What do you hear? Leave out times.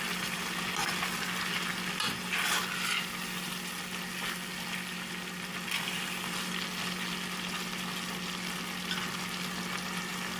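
Chicken spaghetti in broth sizzling steadily in a pot over a low hum.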